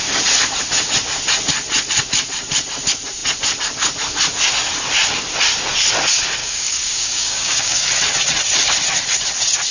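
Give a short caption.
Compressed air hissing from an air-hose nozzle blown into a dog's coat to loosen shed fur. The rush flickers and rises and falls unevenly as the nozzle moves through the fur.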